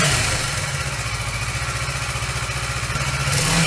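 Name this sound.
motorcycle engine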